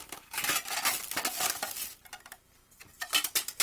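Small unboxed items being handled: a stretch of rustling and scraping, then several sharp clinks near the end, as coasters and a metal tin are moved about and set down.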